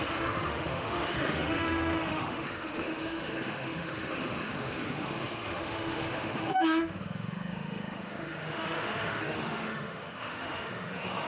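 Steady din of vehicle engines and traffic, with one short, loud horn blast about six and a half seconds in.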